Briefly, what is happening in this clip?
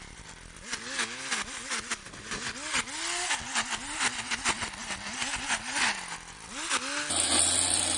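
Small petrol engine of a motorized orchard sprayer pump running.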